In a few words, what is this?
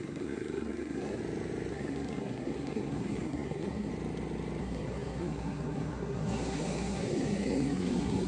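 boat engine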